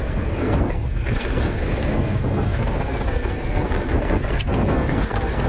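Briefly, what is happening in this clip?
Wind rushing over the camera microphone of a mountain bike at speed downhill, with the tyres rolling over a dirt trail. A few sharp knocks of the bike over bumps.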